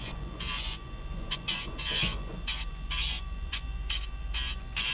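N10 pet nail grinder's small electric motor running quietly with a steady hum, while its grinding head touches the dog's claw again and again in short, high rasps, about a dozen of them, irregularly spaced.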